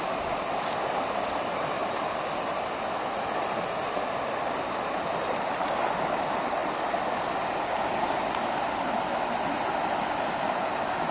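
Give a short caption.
Stream water rushing steadily through a culvert.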